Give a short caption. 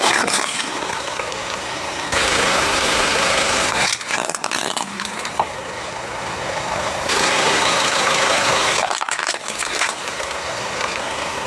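A car idling while its tyre rolls over and crushes plastic toys and cardboard toy bricks.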